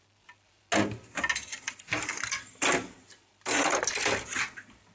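Handling noise: four bursts of rustling, scraping clatter over about four seconds, over a faint steady low hum.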